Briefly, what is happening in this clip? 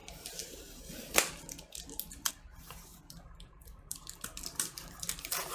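Hands working at a cardboard vinyl record mailer, fingers picking at its packing tape: scattered scrapes and sharp clicks.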